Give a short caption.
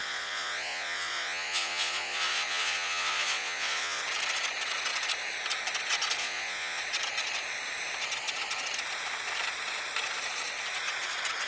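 Handheld propane torch burning with a steady hiss and a high, wavering whistle, heating old paint and body filler on a steel car door. A scraper scrapes and clicks against the softened paint now and then.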